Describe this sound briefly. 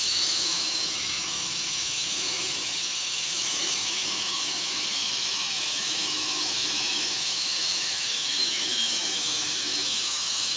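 Handheld angle grinder cutting into a rusted metal cylinder: the disc runs on and grinds through the metal with a steady, high hiss.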